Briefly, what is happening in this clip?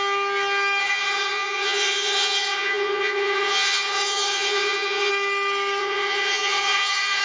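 A JCUT 2415-8R multi-head CNC router carves spinning wooden workpieces on its rotary axes. Its spindles whine at one steady high pitch, over the rasp of the bits cutting wood.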